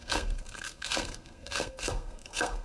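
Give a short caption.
Chef's knife chopping green onions on a wooden cutting board.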